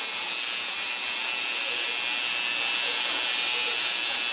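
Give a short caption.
Electric tattoo machine buzzing steadily as its needle works ink into the skin, a high-pitched electric hum without a break.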